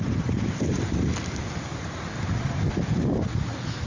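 Wind buffeting the microphone outdoors by open water, a gusting low rumble that eases off midway and swells again.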